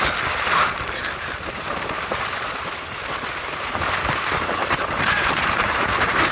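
Wind buffeting the microphone held out of a moving passenger train's window, over the steady running noise of the train.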